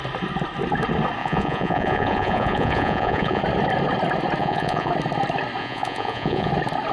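A scuba diver's exhaled bubbles from the regulator, gurgling and crackling underwater. They build about half a second in and ease off near the end.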